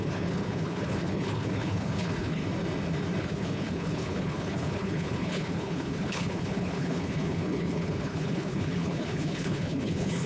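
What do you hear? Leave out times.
A large pot of stock with rice just added, boiling on the stove: steady bubbling.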